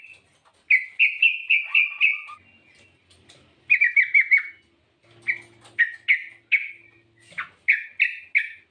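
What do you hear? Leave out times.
Female yellow-vented bulbul (trucukan) calling.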